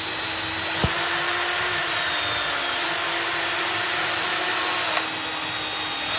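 Cordless drill running steadily with an 1/8 inch bit boring into a golf ball. The motor's whine sags in pitch about one and a half to two and a half seconds in as the bit takes load, with two brief clicks along the way.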